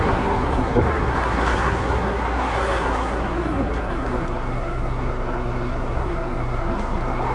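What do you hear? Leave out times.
Cabin noise aboard a DAF DB250LF double-deck bus on the move: the diesel engine and road noise.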